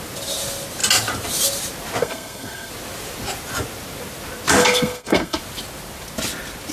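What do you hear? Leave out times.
Irregular light clicks, taps and small metallic clinks of hand work on a bench: tools and small metal parts being handled, picked up and set down.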